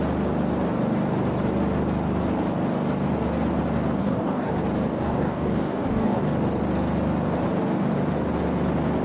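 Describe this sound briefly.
Airboat engine and air propeller running at speed.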